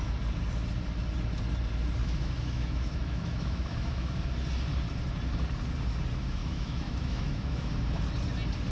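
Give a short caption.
Car driving in traffic, heard from inside the cabin: a steady low rumble of engine and tyres on the road.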